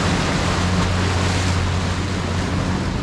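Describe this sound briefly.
Water rushing past the hull and wind on the microphone as a disabled boat is towed at speed, under a steady low drone from the towing boat's engines.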